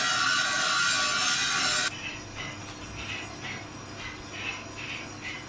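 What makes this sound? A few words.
scriber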